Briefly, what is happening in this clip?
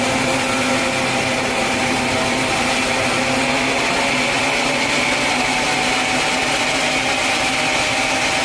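Band sawmill running, its blade sawing lengthwise through a large log.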